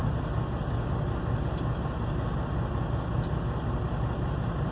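Steady low rumble of a semi-truck's idling diesel engine, heard inside the cab, with two faint clicks in the middle.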